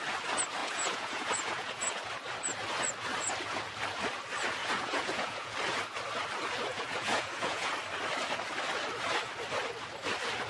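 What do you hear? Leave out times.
Small waves washing and lapping on a shingle beach, in an even wash of noise.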